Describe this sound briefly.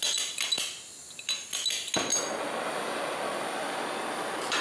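A wire flint striker is snapped repeatedly against a propane torch nozzle, making a quick series of metallic clicks.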